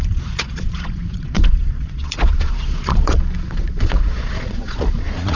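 Small fishing boat drifting on a lake: a low rumble of water against the hull, with many short sharp clicks and knocks as fishing gear is handled aboard.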